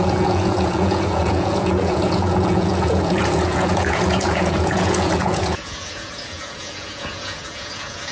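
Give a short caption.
Water running into a bathtub.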